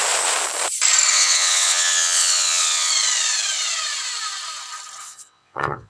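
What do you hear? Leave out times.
Bosch circular saw making a series of short cuts around the edge of a round wooden board, its motor pitch dipping under each cut and recovering.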